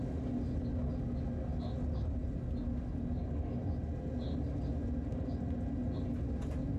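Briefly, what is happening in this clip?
Freight locomotive cab noise at speed: a steady running rumble with a constant hum of several fixed tones, and short high chirps recurring throughout.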